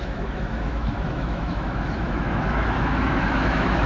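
Vehicle noise: a rushing hiss over a low rumble that grows steadily louder.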